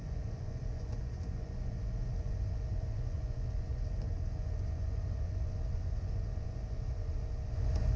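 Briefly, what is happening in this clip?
Single-engine propeller airplane's piston engine and propeller droning steadily, heard from inside the cockpit.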